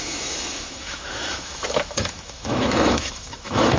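Handling noises from working on a car seat during its removal: a sharp click about two seconds in, some rubbing and shuffling, and another sharp click at the end.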